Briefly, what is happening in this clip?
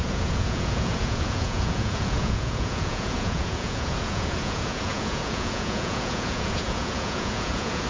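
Heavy rain pouring steadily in a thunderstorm.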